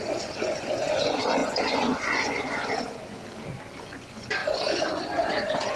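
Water poured from a jug onto a dry compressed coco peat block in a metal bowl, splashing and trickling as it soaks in. The pour weakens past the middle and picks up again, louder, about four seconds in.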